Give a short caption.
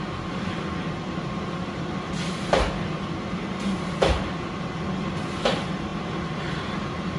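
Loaded barbell set down in a power rack after rack pulls.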